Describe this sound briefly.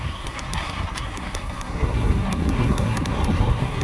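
Wind buffeting a helmet camera's microphone during a mountain bike ride on a dirt trail, with light clicks and rattles from the ride.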